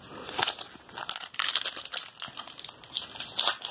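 Wrapper of a trading card pack crinkling and tearing as the pack is handled and ripped open: a run of irregular crackles that grows louder about half a second in.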